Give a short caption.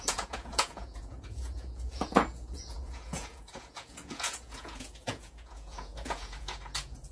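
Irregular clicks, clinks and knocks of hands handling and fitting parts onto a Stihl MS 170 chainsaw while it is being assembled.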